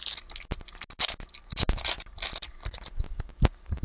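Foil wrapper of a baseball card pack crinkling and tearing as it is ripped open by hand: a run of crackly rustles with a few sharp clicks.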